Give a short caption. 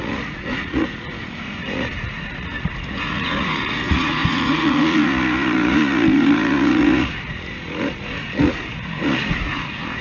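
KTM motocross bike's engine heard close up from the bike as it is ridden hard over a dirt track, the engine note rising and falling again and again with the throttle.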